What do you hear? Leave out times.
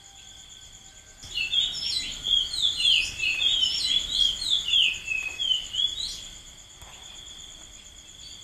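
Birds calling in rapid, high chirping notes that come in busy bursts, with two short lulls. A steady high-pitched drone runs underneath.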